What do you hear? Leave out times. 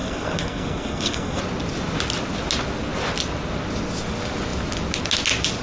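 Scattered small clicks and rustles as a chiropractic Y-strap is set on the head and drawn taut by its handle.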